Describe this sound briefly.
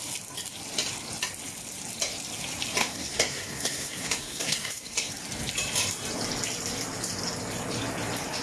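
Sliced red onion sizzling in hot oil in a stainless steel pot, a steady hiss dotted with small crackling pops.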